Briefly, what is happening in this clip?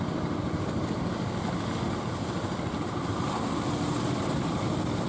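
Rough sea surf washing and breaking steadily, with a motorised wooden outrigger fishing boat's engine running under it and wind buffeting the microphone.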